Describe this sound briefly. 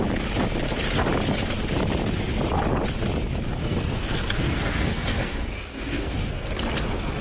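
Wind buffeting the action camera's microphone on a fast mountain-bike descent of a gravel trail, with the tyres crunching over loose stones and the bike rattling over bumps.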